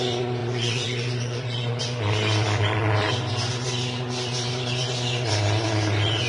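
Birds chirping over a steady low drone, which shifts in pitch a couple of times.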